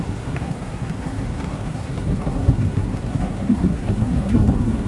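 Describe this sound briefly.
Steady rain falling through a thunderstorm.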